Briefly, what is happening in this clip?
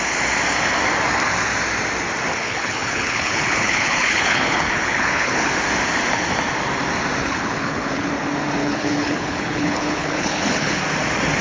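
Steady city street traffic noise as vintage Budapest trams approach along street track.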